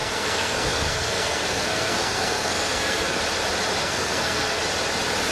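Steady road and engine noise of a moving vehicle: an even rumble with hiss over it.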